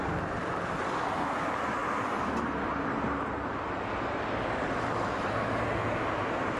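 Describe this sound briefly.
Car engine and road noise heard from inside a moving car, steady throughout, with the engine note shifting as the car changes speed.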